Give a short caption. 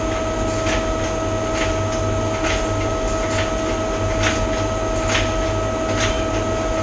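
Doosan Lynx LMS220 CNC lathe running.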